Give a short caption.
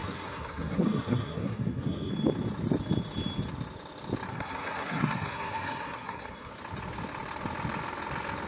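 Backup alarm on a 2008 Mack CHU613 semi truck beeping at a regular pace, the sign that the truck is in reverse.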